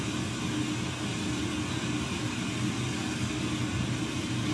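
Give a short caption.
Floodwater of a swollen river in torrent, rushing and churning with a steady, deep rumble that does not let up.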